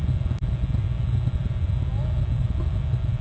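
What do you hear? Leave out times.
Wind buffeting an outdoor nest camera's microphone: a loud, steady, gusty low rumble.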